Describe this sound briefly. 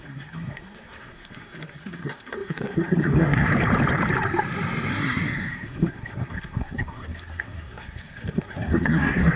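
A scuba diver breathing underwater through a regulator.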